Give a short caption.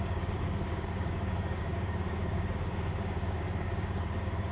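Underfloor diesel engine of a Bombardier Talent 643 diesel railcar idling steadily while the train stands at the platform.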